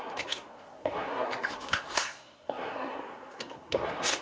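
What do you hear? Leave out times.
Japanese Type 99 Arisaka bolt-action rifle (7.7 mm) firing.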